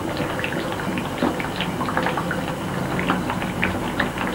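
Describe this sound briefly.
Hands rubbing thick white lather over a man's face and neck: faint wet squishing with many small sticky clicks.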